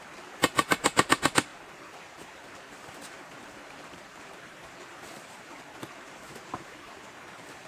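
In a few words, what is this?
rattle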